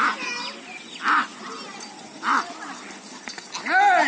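Handlers' short, sharp calls driving a yoked pair of bullocks, three of them about a second apart, with a louder drawn-out shout starting right at the end.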